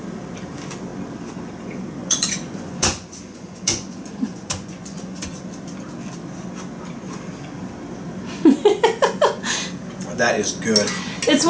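A metal spoon clinking a few times against a ceramic soup mug while soup is eaten from it, with a steady low hum underneath.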